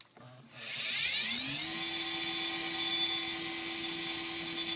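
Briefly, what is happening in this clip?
Small machine-tool spindle motor running at a steady pitch while drilling a hole through a graphite piston.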